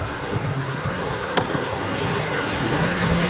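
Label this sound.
vehicle engine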